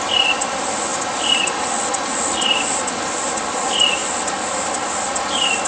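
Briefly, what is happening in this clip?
A steady, high, pulsing chorus of insects.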